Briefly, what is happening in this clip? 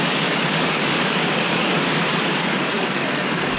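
Steady, full rushing of a tall waterfall pouring down a rock face onto rock and into a shallow pool.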